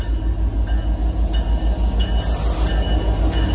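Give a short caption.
Two EMD SD70M-2 diesel-electric locomotives, each with a two-stroke V16 engine, approach and pass close at the head of a freight train. Their low engine throb grows steadily louder.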